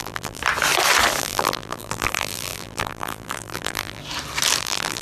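Clear plastic zip bag crinkling and crackling as it is handled and opened, in irregular bursts that are loudest about a second in and again near the end.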